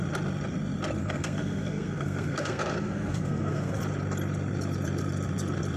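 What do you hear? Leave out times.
Hitachi mini excavator's diesel engine running steadily under load while it digs, with scattered knocks and scrapes of the bucket in soil and stones.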